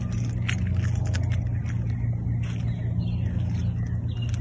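Steady low hum with scattered light clicks, and a few faint high chirps in the second half.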